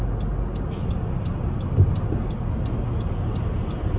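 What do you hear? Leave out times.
Car driving through city streets.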